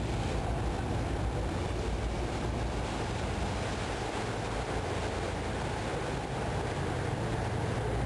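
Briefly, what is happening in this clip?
Steady low engine rumble of a moving river cruise boat, heard from on deck, with a continuous rushing wash of wind and water over it.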